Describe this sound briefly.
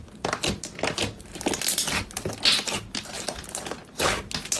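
Hands stretching and poking soft slime: an irregular run of sticky crackles and pops.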